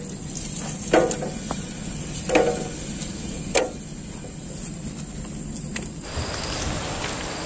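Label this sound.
eggs in can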